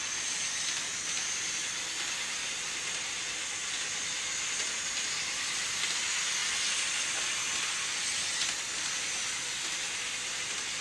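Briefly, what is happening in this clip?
Hornby OO-gauge 0-4-0 tank locomotive running light at a steady speed around a plastic train-set oval: a steady whirr and hiss of its small electric motor and wheels on the rails, with a thin high whine over it.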